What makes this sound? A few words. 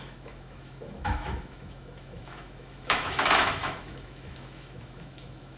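pouring water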